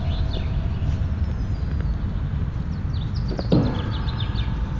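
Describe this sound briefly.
Ambient sound.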